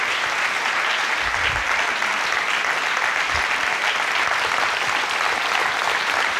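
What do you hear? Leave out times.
A large audience applauding.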